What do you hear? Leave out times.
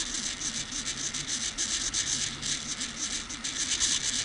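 Dense, steady crackling hiss of lake water heard through a submerged camera's waterproof housing.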